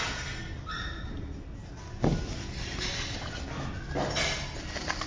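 Handling noises as a small packaged part is unwrapped: rustling plastic wrap in short bursts, with one sharp knock about two seconds in.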